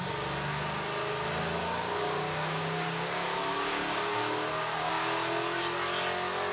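Fuel-injected 1956 Chrysler Hemi V8 running under load on an engine dyno, its pitch climbing slowly and steadily as the revs are swept upward in a dyno pull.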